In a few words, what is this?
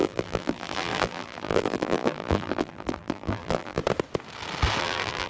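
fireworks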